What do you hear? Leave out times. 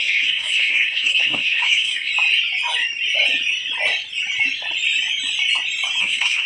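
A large flock of young goslings peeping continuously in a dense, high-pitched chorus, with scattered soft knocks underneath.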